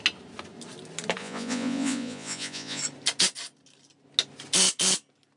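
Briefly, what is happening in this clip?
Repeated sharp metallic clinks and rattles of hand tools and loose steel bolts being handled and set down on a concrete floor while a scooter's rear exhaust and swingarm are unbolted, over a faint steady hum.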